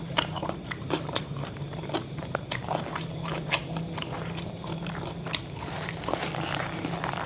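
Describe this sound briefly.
Close-miked eating: a person biting into and chewing a soft-bun burger with meat patty, lettuce and cucumber. Many short wet clicks and crunches come irregularly throughout.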